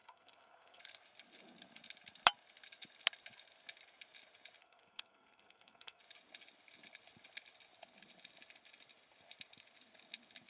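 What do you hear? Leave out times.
Underwater ambience: a constant crackle of many small, irregular clicks and pops.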